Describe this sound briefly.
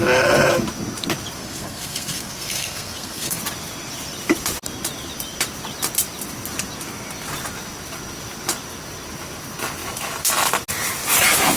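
Wood fire crackling faintly under a cooking pot on an open hearth, with scattered sharp clicks.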